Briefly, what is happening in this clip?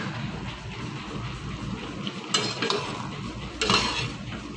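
A metal spoon clinking and scraping against stainless steel cookware while stirring, over a steady low hiss.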